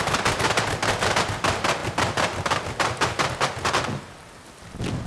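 Rapid volley of pyrotechnic charges firing paint into the air, several sharp bangs a second for about four seconds, then stopping; more bangs start again shortly before the end.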